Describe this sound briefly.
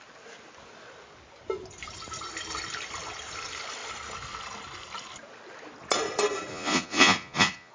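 Metal clinks and knocks as a small folding steel stove.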